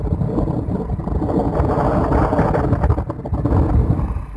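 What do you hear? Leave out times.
Motorcycle in motion, heard from the rider's seat: engine and rushing noise.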